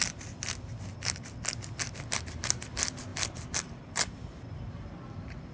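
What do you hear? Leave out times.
Pepper grinder grinding black pepper.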